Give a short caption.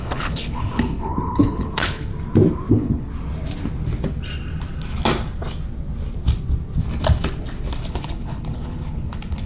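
Hands handling paper and a card box: scattered taps, clicks and light knocks.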